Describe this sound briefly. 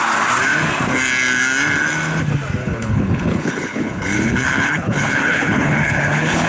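Skoda Fabia hatchback's engine revving hard through a slalom, its pitch climbing and dropping with throttle and gear changes, with tyres squealing as the car slides round the gates.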